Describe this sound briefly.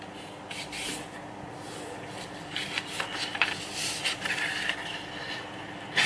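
A sheet of origami paper being folded and creased by hand: soft rustling and sliding, with brief crisp strokes at irregular intervals as fingers press and run along the folds.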